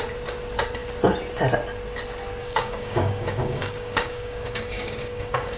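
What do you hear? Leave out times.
Hand patting and shaping a ball of jowar (sorghum) mudde on a steel plate.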